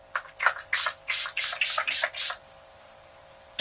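Fine-mist pump spray bottle of setting spray being pumped at the face: a quick run of about eight short hissing spritzes over the first two and a half seconds.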